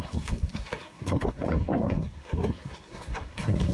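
Footsteps of several people climbing wooden stairs and crossing a wooden deck: a quick, uneven run of knocks and scuffs on the boards.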